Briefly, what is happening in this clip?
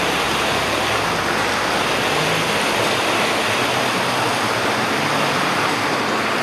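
Snowmelt-fed mountain stream rushing over rocks in small cascades: a steady wash of water noise.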